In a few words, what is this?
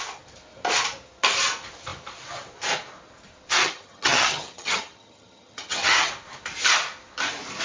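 plastering knife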